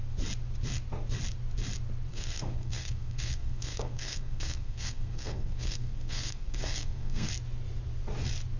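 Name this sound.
safety razor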